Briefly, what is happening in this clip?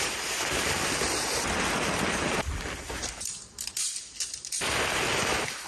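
Nylon tent fabric and bedding rustling and crinkling as they are pulled up, gathered and stuffed into a backpack.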